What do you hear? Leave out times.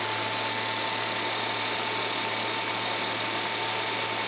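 Home-movie film projector running.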